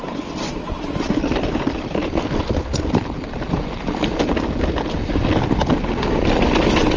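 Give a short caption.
Mountain bike riding fast down a dirt and grass trail: continuous tyre rumble and wind noise, with scattered clicks and rattles from the bike over bumps.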